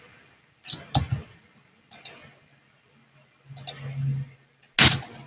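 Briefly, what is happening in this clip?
Scattered clicks of a computer mouse and keyboard, about ten in all, coming at irregular intervals with some in quick pairs.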